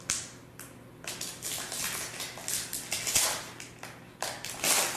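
Trading cards being handled, rustling and sliding against one another in uneven bursts.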